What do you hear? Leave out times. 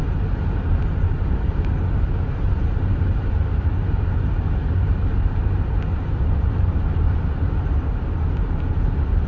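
Steady low rumble of a car driving, tyre and engine noise heard from inside the cabin.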